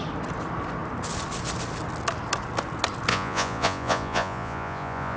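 Brief rustling of a plastic bag and dry nesting grass, then about nine sharp knocks, roughly four a second, as the wooden wren house is tapped to shake old nesting material loose into the bag.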